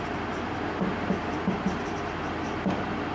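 Marker writing on a whiteboard: a run of short strokes and faint squeaks of the tip, with a couple of sharper taps about a third of the way in and near the end, over steady room hiss.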